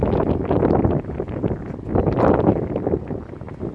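Wind buffeting the microphone in irregular gusts, with two louder swells.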